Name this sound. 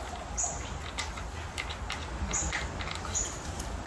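ratchet wrench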